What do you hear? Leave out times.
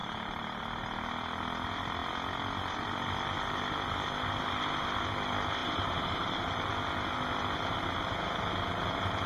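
Racing kart engine at full race pace, heard from on board.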